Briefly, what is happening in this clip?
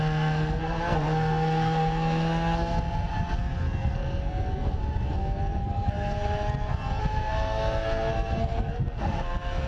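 Spec Miata (Mazda MX-5) four-cylinder engine at racing speed, heard from inside the cockpit over wind and road noise. The revs climb slowly through long pulls in gear.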